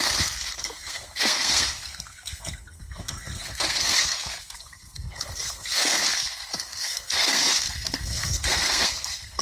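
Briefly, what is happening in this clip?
Muddy paddy water being bailed with a plastic bucket.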